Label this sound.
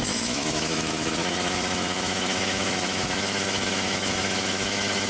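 chainsaw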